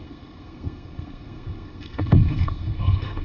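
Water sloshing and knocking around the hulls of a WaveWalk W500 twin-hull kayak. It starts about two seconds in after near quiet, with low rumbling and a few sharp knocks, the loudest just under two and a half seconds in.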